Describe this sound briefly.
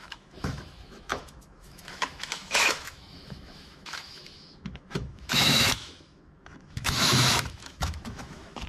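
A DeWalt cordless drill runs steadily, boring into boat fiberglass.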